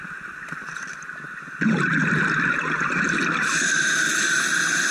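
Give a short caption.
A scuba diver breathing through a regulator underwater.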